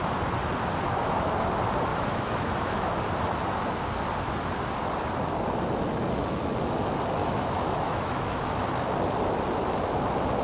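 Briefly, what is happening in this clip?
CGS Hawk ultralight aircraft's engine running steadily, with rushing air noise over it.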